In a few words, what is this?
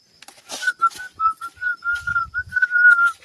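whistling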